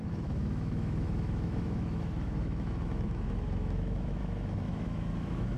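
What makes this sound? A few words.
ATV engine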